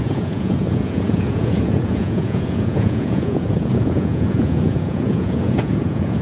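Steady low rumble of wind buffeting the microphone on an outrigger fishing boat at sea, with a couple of faint clicks as a net is hauled in.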